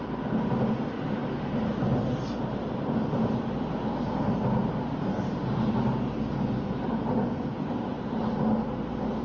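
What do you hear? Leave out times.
Running noise heard inside the cabin of a Toei 12-600 series linear-motor subway train travelling between stations: a loud, steady rumble and hiss of wheels on rail, with a few faint steady hums underneath.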